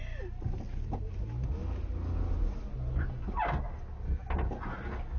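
Suzuki Jimny engine running and revving in deep mud, the rumble rising in pitch and falling back. Two brief louder sharp sounds come near the end.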